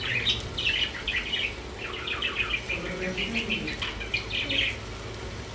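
A flock of budgerigars chattering, a dense run of short, quick chirps that eases off near the end.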